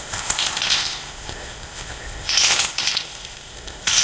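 Airsoft guns firing full-auto, three rapid bursts of sharp clicking shots, the last starting near the end.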